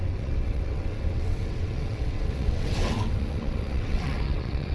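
Steady low rumble of a car driving, heard from inside the cabin, with the rushing whoosh of an oncoming car passing about three seconds in and a fainter one near the end.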